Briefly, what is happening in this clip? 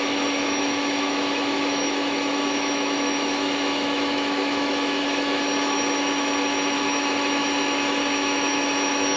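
The built-in electric pump of a SoundAsleep Dream Series queen air mattress running steadily as it inflates the bed.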